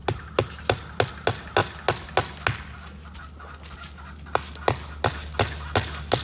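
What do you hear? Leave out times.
Hammer striking fence staples into a wooden fence post to fasten welded-wire fencing.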